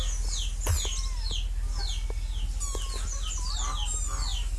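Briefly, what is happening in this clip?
Birds chirping in the background, a rapid run of short, high, falling chirps that keeps going, mixed with clucking-like calls, over a steady low rumble and a few soft knocks.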